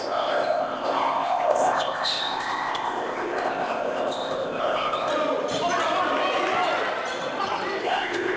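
A basketball bouncing on a hardwood gym floor, with players and spectators calling out in the echoing gym.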